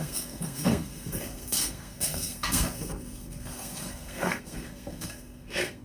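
About half a dozen separate crisp crackles and snaps, a second or so apart, from hands picking over fresh coriander stems and handling thin plastic produce bags.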